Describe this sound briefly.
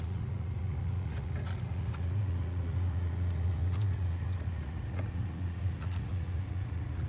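A steady low hum, with faint scattered clicks and taps of a screwdriver and fingers working a plastic sensor connector loose in an engine bay.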